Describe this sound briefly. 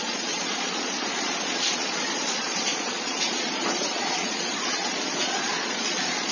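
Heavy monsoon rain falling steadily on paving, plants and a porch roof: a dense, even hiss with the odd sharper drop or splash.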